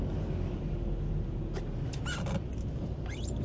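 Inside a car driving on a wet road: a steady low rumble of engine and tyre noise, with the windscreen wiper sweeping across the rain-wet glass and giving several short squeaks in the second half.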